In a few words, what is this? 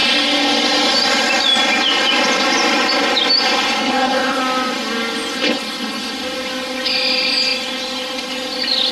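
birds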